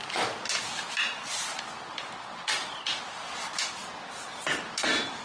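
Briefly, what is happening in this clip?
A run of sharp, irregularly spaced clicks and knocks: handling sounds of an e-bike's battery pack and flip-up saddle as the saddle is swung down and settled back into place over the battery.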